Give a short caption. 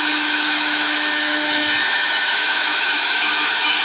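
Air-cooled 3 kW CNC router spindle running at a steady high speed, a constant whine over a hiss, as the router bit cuts into hardwood.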